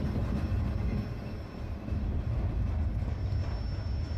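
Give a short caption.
Diesel-hauled train running on the rails.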